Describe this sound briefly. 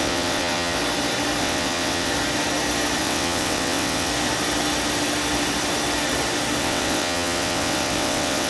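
Camdex rifle case processor running with a steady, even motor hum and whir, with no strokes or clicks from its tool heads.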